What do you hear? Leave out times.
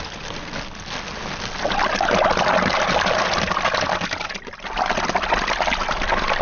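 Water pouring and trickling.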